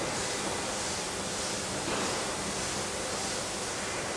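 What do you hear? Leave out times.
Automated car body-welding line running: a steady machinery din.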